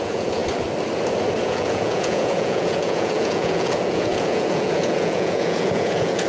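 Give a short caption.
OO gauge model diesel locomotive hauling a long train of hopper wagons: a steady motor hum with light clicking of wheels over the rail joints, getting a little louder as the train comes closer.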